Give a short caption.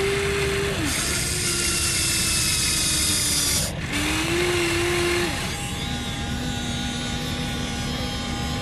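Electric motors of a Huina alloy RC excavator whining as the boom, arm and bucket move.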